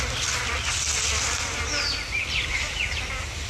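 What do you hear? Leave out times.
Outdoor insect buzzing.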